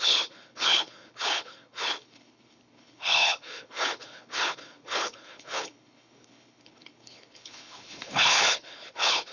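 Quick, sharp puffs of breath through an open mouth, about two half a second in short runs with a pause in between and one longer, harder puff near the end: a man huffing to cool a scalding-hot steamed dumpling.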